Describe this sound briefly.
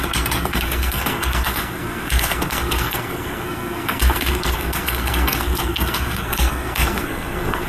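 Typing on a computer keyboard: irregular runs of quick key clicks, fairly faint.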